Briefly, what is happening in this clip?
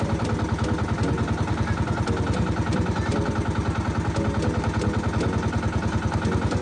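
Engine of a motorized outrigger boat (bangka) running steadily under way, a loud, even, fast-pulsing drone.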